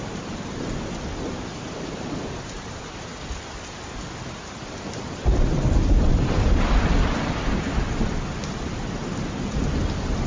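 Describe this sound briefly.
Steady rain with rumbles of thunder.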